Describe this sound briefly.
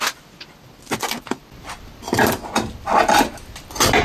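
Knife cutting through a baked pan pizza and scraping against the metal baking tray.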